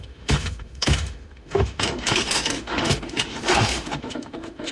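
Automatic gear selector being jerked hard back and forth, with sharp plastic clunks about twice a second at first, then a run of cracking and rattling as the shifter assembly is wrenched loose from the centre console.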